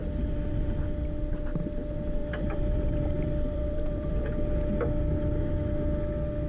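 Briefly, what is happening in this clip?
Underwater sound: a steady low rumble and a steady hum from ship machinery carried through the water, with scattered clicks and bubbling from divers' exhaust bubbles.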